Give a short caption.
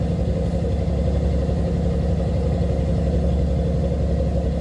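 A fishing boat's engine running steadily with an even, deep drone.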